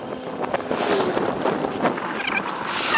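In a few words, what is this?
wind noise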